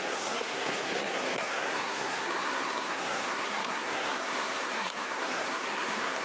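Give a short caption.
Shallow stream water running steadily over rocks, an even rushing splash. A few faint knocks stand out now and then.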